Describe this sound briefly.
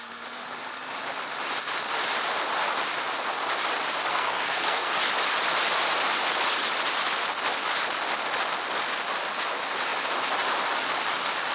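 Wind rushing over a helmet-mounted camera as a Kawasaki ZX-6R sport bike picks up speed on a highway.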